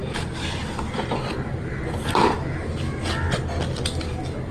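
Cardboard packaging being handled and opened by hand: light rustling and scraping, with one sharp click about halfway through.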